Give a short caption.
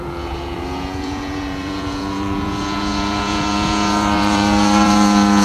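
Radio-controlled Junkers Ju 87 Stuka model plane droning overhead with its propeller. It makes two low passes.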